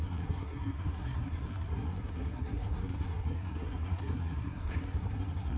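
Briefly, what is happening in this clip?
Yamaha 115 outboard motor running at high revs towing a water skier.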